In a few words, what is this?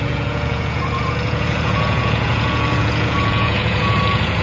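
dump truck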